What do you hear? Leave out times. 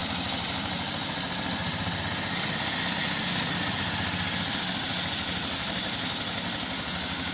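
Walk-behind concrete cutter running steadily: the low, even chug of its single-cylinder diesel engine under the continuous high grinding hiss of its blade cutting into wet concrete.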